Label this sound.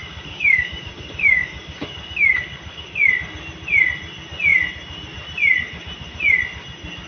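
animal call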